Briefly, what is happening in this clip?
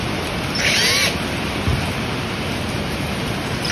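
Cordless drill driving a screw into wood in three short runs, its motor whine rising in pitch each time it spins up.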